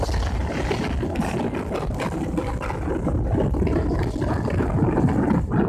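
Passenger boat under way: steady engine noise mixed with wind on the microphone and the rush of water along the hull.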